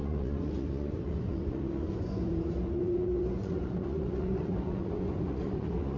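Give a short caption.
Electric commuter train running, heard from inside the carriage.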